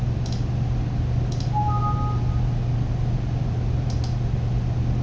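A few faint, widely spaced computer mouse clicks over a steady low hum, with a faint brief two-note tone about one and a half seconds in.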